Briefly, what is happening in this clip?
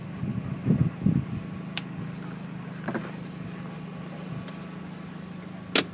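A parked Volkswagen New Beetle Cabriolet with something running, giving a steady low hum.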